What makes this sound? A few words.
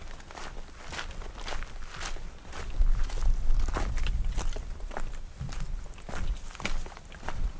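footsteps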